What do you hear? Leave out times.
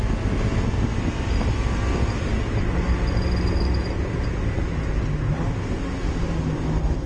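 Race car engine heard from inside its stripped, roll-caged cabin, climbing in pitch as it accelerates and dropping back at each gear change, over steady road and wind noise.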